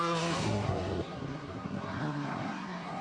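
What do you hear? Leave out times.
Race car engine at high revs climbing a hill-climb course, its pitch rising through the gears with several sharp drops at gear changes. Later the pitch falls again and again as the car slows into a bend.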